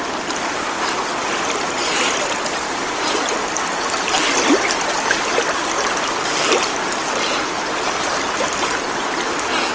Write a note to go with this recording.
flooded river. some fallen tree playing with a strong stream